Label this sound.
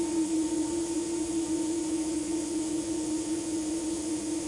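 singing bowl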